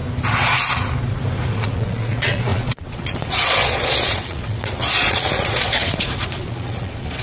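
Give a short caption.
Dried red beans being picked over by hand in a pan: handfuls of beans sliding and rattling against the pan in short, irregular bursts.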